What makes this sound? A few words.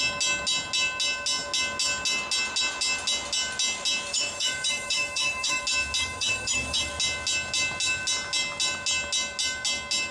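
crossing bell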